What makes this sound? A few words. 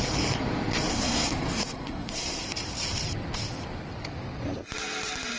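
TIG welder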